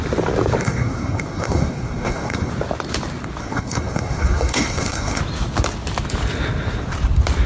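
Footsteps through a forest floor littered with dead twigs and dry grass, small twigs snapping underfoot now and then, with one sharper snap about four and a half seconds in.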